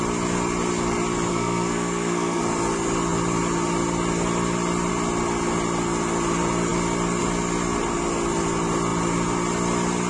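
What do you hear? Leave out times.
Car engine running steadily under load, heard from inside the cabin.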